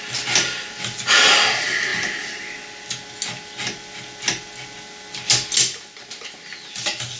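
Irregular clicks and knocks from a cassette deck's plastic and metal parts being handled and prised at during disassembly, with a brief scrape about one and a half seconds in.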